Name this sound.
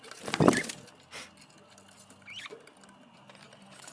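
budgerigar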